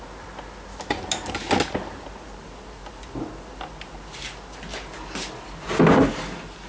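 Kitchen handling sounds at a glass mixing bowl of waffle batter and an open waffle iron: a few light clicks and knocks about one and a half seconds in, then one louder clunk about six seconds in, as a hand reaches into the bowl.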